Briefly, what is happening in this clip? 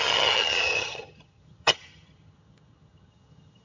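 Cactus SEP-30 electric hydraulic pump running.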